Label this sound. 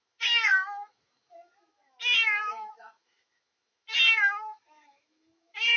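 cat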